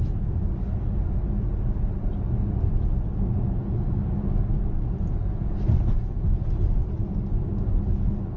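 Steady low rumble of road and engine noise heard inside a Kia Carnival's cabin while it is driven.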